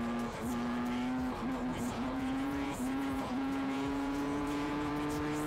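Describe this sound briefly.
Honda two-stroke motocross bike engine at high revs, held nearly steady.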